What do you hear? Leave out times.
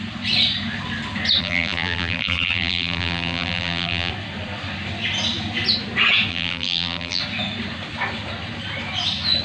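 Caged black-naped orioles calling.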